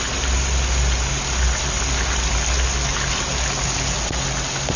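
Chicken pieces sizzling steadily in butter in a metal pan, over a low steady hum. A sharp click sounds about four seconds in, and a fainter one shortly after.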